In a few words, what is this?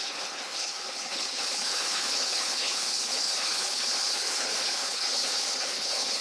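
airbrush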